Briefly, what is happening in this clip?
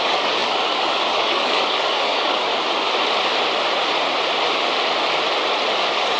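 River water rushing through a shallow riffle along the bank, a steady, unbroken rush.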